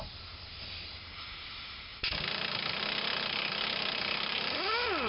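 Pneumatic impact wrench with a leaking air fitting: a steady air hiss, then about two seconds in the wrench hammers loudly for about three seconds on the Pitman arm's center-link nut, its pitch swinging up and down just before it stops as the nut comes right off.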